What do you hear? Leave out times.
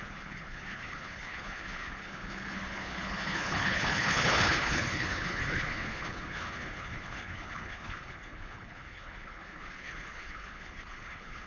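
Wind rushing over the microphone of a camera mounted on a bicycle coasting fast downhill.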